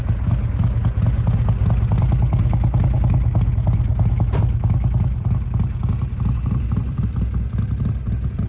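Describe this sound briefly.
1957 Harley-Davidson Panhead's overhead-valve V-twin engine running with a deep, steady throb.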